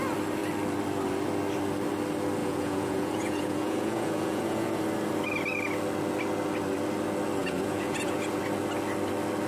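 Forklift running with a steady engine and hydraulic hum. A few short high chirps or squeaks come over it, the loudest about halfway through.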